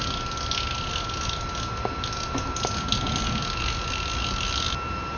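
Star drag being spun off the handle shaft of an Okuma Tesoro 10S conventional fishing reel, making a fast, irregular run of small metallic clicks that stops suddenly about four and a half seconds in.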